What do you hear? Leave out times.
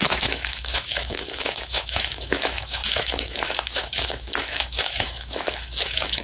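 White slime with coloured sprinkles being stretched and folded by hand, giving a dense run of sticky crackles and clicking pops with louder flurries now and then.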